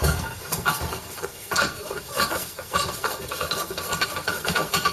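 Metal clicks and knocks as the parts of a bearing-race press tool, a threaded rod and its pieces, are fitted through a brake disc hub, with some light ringing.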